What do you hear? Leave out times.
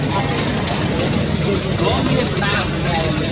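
Indistinct voices over a steady, dense background noise.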